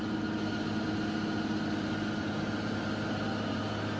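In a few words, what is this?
excavator engine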